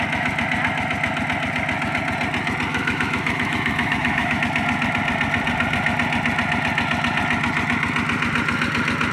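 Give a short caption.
Kubota two-wheel walking tractor's single-cylinder diesel engine idling with an even, rapid thud while the machine is stuck.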